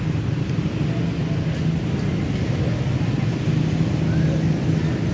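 Steady low rumble of motor-vehicle engine and traffic noise, with a faint short chirp or two above it.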